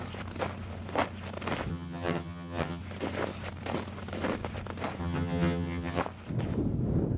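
Boots walking over snow and broken shore ice, about two steps a second. About five seconds in, a gust of wind buffets the microphone for about a second.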